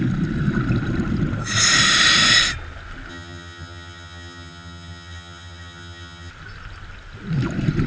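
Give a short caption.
Scuba diver breathing through a regulator underwater.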